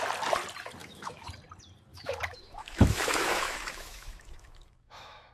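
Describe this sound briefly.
Feet wading and splashing through shallow floodwater, in three long bursts of sloshing.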